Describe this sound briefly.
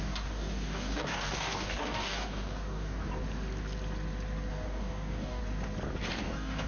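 Excavator's diesel engine running steadily with a hydraulic whine, heard from the operator's cab, with scattered knocks as the bucket works through a beaver dam of silt and sticks.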